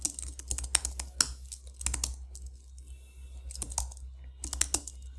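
Typing on a computer keyboard: runs of quick keystrokes with short pauses between them, entering terminal commands, over a steady low hum.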